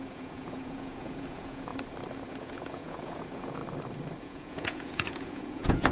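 Small hatchback car idling with a steady low hum, then a few light clicks and a sharp double clack about five and a half seconds in as the rear door handle is pulled and the latch opens.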